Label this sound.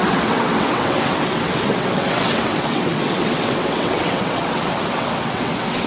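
ambient noise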